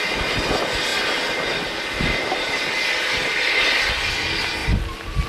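Steam locomotive blowing off steam: a steady, loud hiss that stops about four and a half seconds in, followed by a few low thuds.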